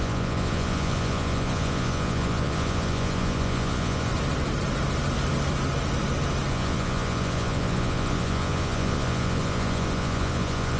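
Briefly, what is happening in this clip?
Helicopter in flight: steady, loud engine and rotor noise with a strong low hum.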